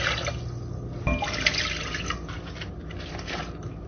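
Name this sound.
pouring water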